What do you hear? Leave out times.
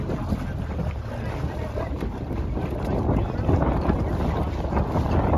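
Wind buffeting the microphone, a steady low rumble over the wash of choppy water around a small boat under way.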